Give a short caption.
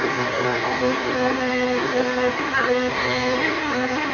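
Smeg personal blender running at a steady pitch, blending papaya chunks and water into juice.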